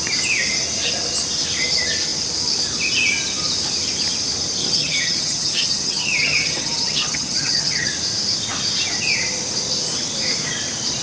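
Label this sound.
howler monkey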